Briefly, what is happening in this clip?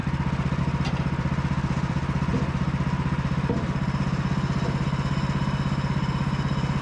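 Portable bandsaw sawmill's gasoline engine running at a steady idle.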